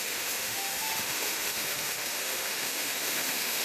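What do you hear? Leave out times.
Hail pelting down on a car and a gravel driveway: a dense, steady patter of countless small hits, going on throughout.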